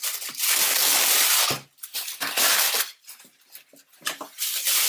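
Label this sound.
paper tearing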